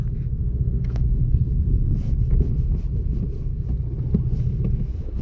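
Steady low rumble of wind and boat noise buffeting the microphone on a fishing boat at sea, with a few faint clicks.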